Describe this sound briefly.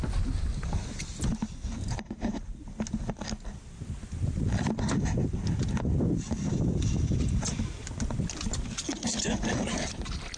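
Wind buffeting the microphone, surging up and down, with scattered light clicks and knocks.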